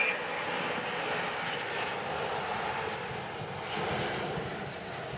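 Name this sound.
jet airliner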